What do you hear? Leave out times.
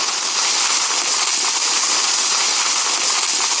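Fine sand trickling in a steady stream: a constant, even hiss that never stops or changes.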